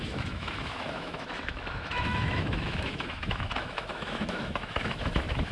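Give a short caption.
Wind buffeting the microphone over the rumble and rattle of a mountain bike riding down a rough trail.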